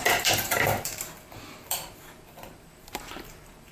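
Light clicking and scraping of a thin pick against the plates of an open sandwich maker, picking off bits of toastie stuck to them. The clicks come quickly in the first second, then only a few isolated ticks.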